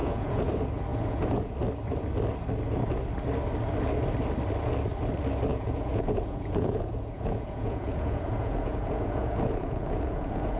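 Wind rushing over the microphone of a camera on a road bike racing downhill at about 30 mph: a loud, steady, deep rush.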